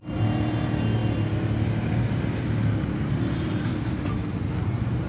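Street traffic noise: a steady hum of vehicle engines and passing traffic, with a brief dropout just after the start.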